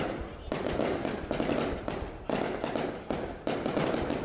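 Aerial firework shells bursting in quick succession, a sudden bang about once a second, each one trailing off into crackling.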